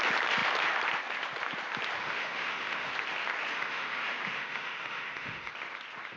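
Audience applause, a dense patter of many hands clapping, loudest over the first second and then fading away steadily.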